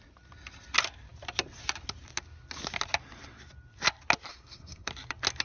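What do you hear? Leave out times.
Irregular small metallic clicks, taps and a brief scrape as a screwdriver probes among engine-bay parts to fish out a dropped nut, with phone handling noise.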